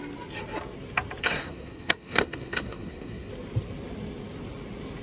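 Tableware clatter at a dining table: a handful of sharp clicks and knocks, with one short hiss among them, clustered between about one and three seconds in, over a steady background hum.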